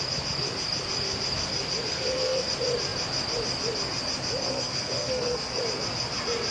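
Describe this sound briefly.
Night ambience of crickets chirring steadily. It opens with two loud rustles in grass, like footsteps.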